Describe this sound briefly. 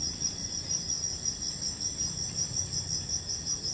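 Crickets chirping in a steady, high-pitched, rapidly pulsing night chorus.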